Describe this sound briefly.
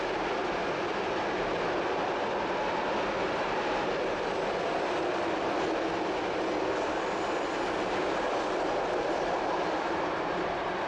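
A long container freight train rolling past close by.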